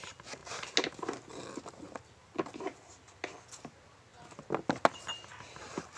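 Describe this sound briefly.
Kitchen knife cutting raw potato on a cutting board: irregular taps and knocks of the blade through the potato onto the board.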